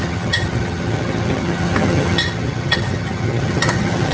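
A metal spoon or spatula clinking against a steel pan and a stainless steel plate as cooked food is scraped out onto the plate. About six sharp, briefly ringing clinks are spaced irregularly through the few seconds.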